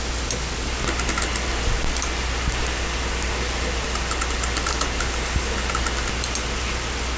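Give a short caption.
Scattered clicks of a computer mouse and keyboard, a few at a time at uneven intervals, over a steady low hum.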